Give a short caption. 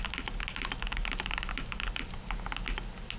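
Fast, continuous typing on a KBD67 Lite gasket-mount mechanical keyboard with a polycarbonate plate, lubed Everglide Water King linear switches and ePBT PBT keycaps: a dense stream of soft key clacks.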